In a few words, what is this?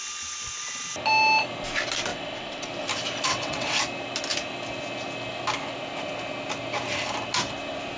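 computer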